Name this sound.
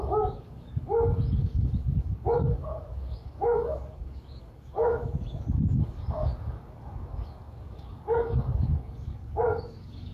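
dog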